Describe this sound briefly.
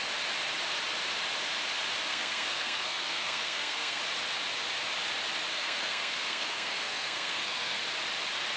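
Heavy rain falling steadily on corrugated tin roofs and foliage, an even, unbroken patter.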